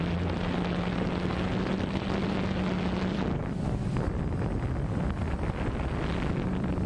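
Steady hum of a small camera drone's propellers with wind rushing over the microphone; the hum wavers and drops out around three and a half seconds in, then settles again near the end.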